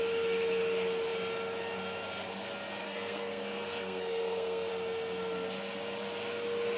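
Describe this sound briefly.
Bissell Helix upright vacuum cleaner running on carpet.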